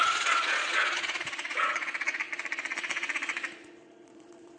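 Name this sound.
parrot chick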